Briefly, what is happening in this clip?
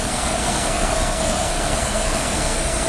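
CNC milling machine cutting heightfield relief into foam.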